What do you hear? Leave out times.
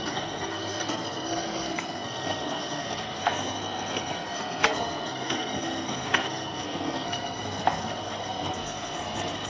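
Electric potter's wheel running with a steady hum made of several fixed tones, and occasional sharp clicks.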